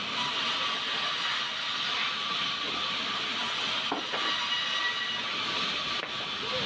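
Sawmill band saw running: a loud, steady hiss with a thin high whine, and a brief knock about four seconds in.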